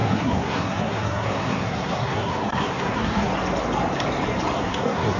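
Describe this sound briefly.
Koi pond water splashing and trickling steadily.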